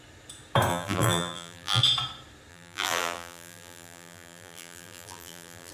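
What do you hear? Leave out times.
Oil sizzling and crackling steadily in a frying pan as potato maakouda patties fry, with scattered knocks and clinks of bowls and utensils.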